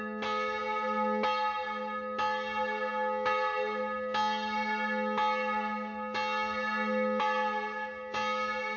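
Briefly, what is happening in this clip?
A bronze church bell with strike note A-flat, cast in 2006 by Perner of Passau, being rung.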